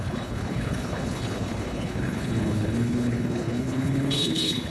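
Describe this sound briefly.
Street traffic: motorcycle and car engines passing.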